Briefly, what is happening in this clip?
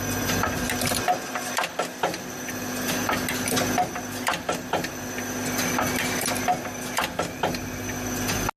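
Automatic clip assembly machine running: a vibratory bowl feeder's steady hum under many sharp, irregular metallic clicks and clacks of parts and mechanisms.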